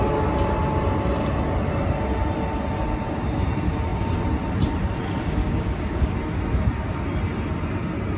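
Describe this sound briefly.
Passenger coaches rolling past as the train pulls away.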